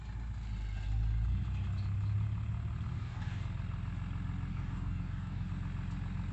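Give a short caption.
Hino Ranger six-wheel dump truck's diesel engine running steadily to drive the hydraulic hoist as the tipper bed rises and the sand load tips out.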